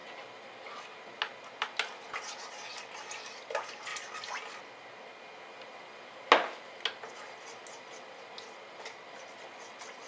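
Plastic measuring spoon stirring seasoning paste into a stainless steel pot of broth, with liquid sloshing and several sharp taps of the spoon against the pot, the loudest about six seconds in.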